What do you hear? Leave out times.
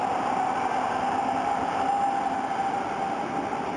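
Shinkansen trains running through the station. First an E2 series coupled to an E3 series R-set gives a steady rumble with a whine that slowly falls in pitch.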